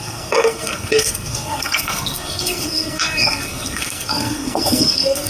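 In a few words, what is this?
wok stirring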